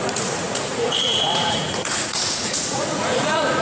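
Wrestling-hall ambience: voices calling out, scattered sharp knocks and thuds, and a steady high whistle lasting about a second, starting about a second in.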